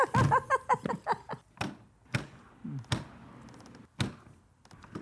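A motorhome's entry door being swung shut and latched: four sharp knocks and clicks spread over a few seconds. A short, loud burst of voice comes just before them.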